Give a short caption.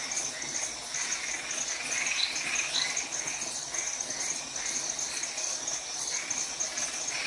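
Rural night chorus: crickets keep up a steady high trill throughout.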